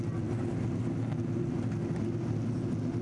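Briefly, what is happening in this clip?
Steady cabin noise inside a Boeing 777-200ER airliner in descent: a low, even rush of airflow and engine noise heard from a seat by the wing.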